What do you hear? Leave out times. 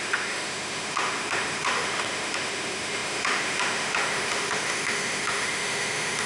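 Auscision HO-scale G-class model diesel locomotive running along layout track: irregular sharp clicks as its wheels cross the rail joints, over a faint steady hum.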